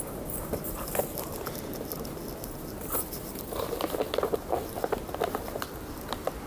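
Snow crunching underfoot: faint scattered crunches, then a quick run of louder crunches from about three and a half seconds in to just before six.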